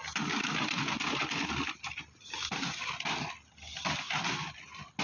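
Pigs grunting and squealing in irregular bursts, with rubber-booted footsteps on concrete.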